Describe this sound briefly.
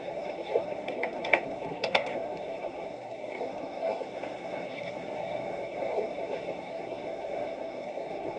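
Underwater sound of an underwater hockey game picked up by a submerged camera in a swimming pool: a steady muffled water noise with scattered sharp clicks and knocks.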